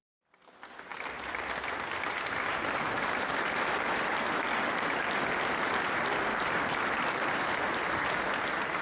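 Light applause from a church congregation: many people clapping, swelling in about half a second in, holding steady, and tapering off near the end.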